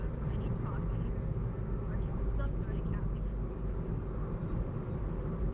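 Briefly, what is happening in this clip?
Steady road and engine noise inside a moving car's cabin, a loud low rumble with a steady hum, while a person talks over it at times.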